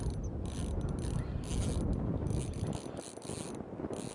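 Spinning reel being cranked in short spurts with brief pauses between them, its gears whirring, as a lure is retrieved. Wind rumbles on the microphone underneath.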